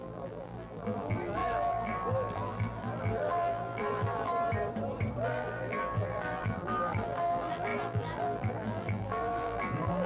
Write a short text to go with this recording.
Feira, Vendedor de cd's toca arrocha no seu carrinho de som. Market place, CD salesman plays arrocha in your sound car.